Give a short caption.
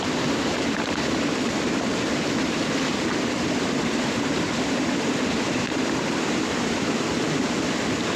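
Steady rushing of a nearby waterfall and stream.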